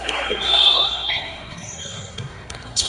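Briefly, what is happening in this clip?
Indistinct voices calling and shouting in an echoing gymnasium, with a basketball bouncing on the court.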